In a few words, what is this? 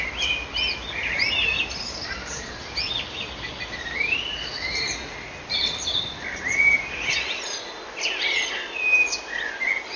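bird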